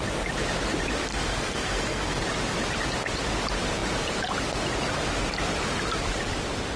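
Small waves lapping on a stony lake shore: a steady wash of water with scattered small splashes and clicks.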